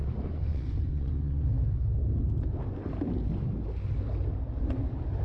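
Wind rumbling on the microphone over the wash of waves around a boat at sea, with a few faint clicks.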